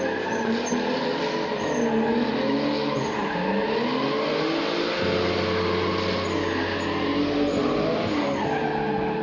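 A drift car sliding under power: the engine revs rise and fall as the tyres squeal and skid through the slide. The sound cuts off abruptly at the very end.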